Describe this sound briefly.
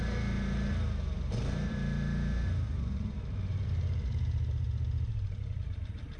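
SCAG Tiger Cat II zero-turn mower's V-twin engine running.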